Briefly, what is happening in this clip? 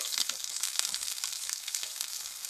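Yakitori chicken skewers sizzling as they cook: a steady hiss with many small crackles and pops.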